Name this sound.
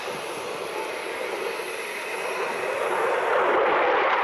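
jet engine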